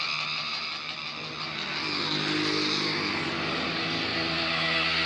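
Motorcycle engines running and revving as bikes ride past close by, one of them wheeling on its rear wheel. The engine note strengthens about two seconds in, over a steady rushing noise.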